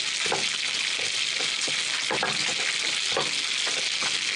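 Stone pestle crushing and grinding chilli sambal in a stone mortar, in uneven knocks and scrapes about two a second, over a steady high hiss.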